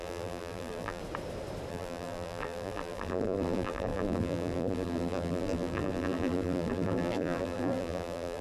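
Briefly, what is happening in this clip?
Water moving against a kayak's hull.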